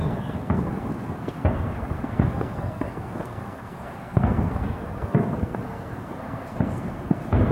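Aerial firework shells bursting overhead, a rapid run of deep booms and bangs, heaviest in clusters about four seconds in and again near the end.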